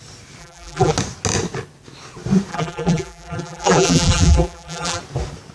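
Handling noises close to the microphone: a few sharp clicks, then a loud rustling rub about four seconds in.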